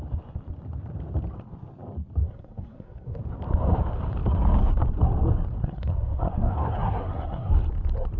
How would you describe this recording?
mild wind. diy "stick" contact microphone sticked into ground right at reed roots.